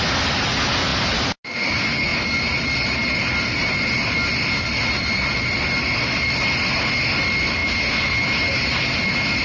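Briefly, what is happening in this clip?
Sawmill machinery running: a loud, steady mechanical din from conveyors and processing equipment.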